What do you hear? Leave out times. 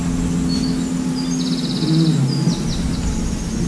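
A small songbird singing short high chirps.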